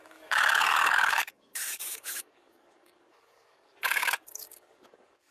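Short bursts of rasping on PVC plastic as the grey PVC disc is cut and shaped by hand. One longer, loud stroke comes about half a second in, then a quick run of three shorter ones, and two more bursts about four seconds in.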